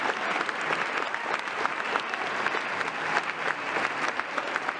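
Large audience applauding, a dense steady clatter of many hands clapping.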